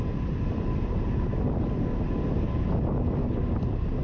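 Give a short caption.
Wind rush and tyre rumble on an action camera's microphone from a mountain bike rolling along a paved lane.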